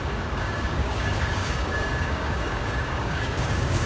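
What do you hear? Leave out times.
Amtrak Superliner double-deck passenger cars rolling slowly past, a steady low rumble of wheels on the rails with a thin high whine over it.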